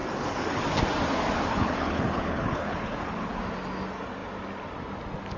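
A vehicle passing by: a rushing road noise that swells a second or two in and slowly fades, leaving a faint steady low hum.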